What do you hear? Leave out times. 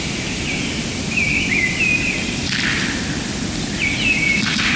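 Western capercaillie cocks displaying at a lek: repeated sharp clicks and pops in clusters, with short scratchy phrases between them.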